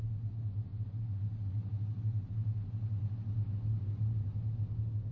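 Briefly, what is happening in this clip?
Lockheed P-38 Lightning's twin Allison V-12 engines running at low power as the aircraft taxis, a steady low rumble.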